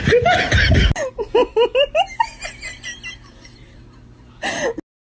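Human laughter: a loud burst of laughing, then a run of short, rising giggles that fade away, and one last brief laugh about four and a half seconds in before the sound cuts off.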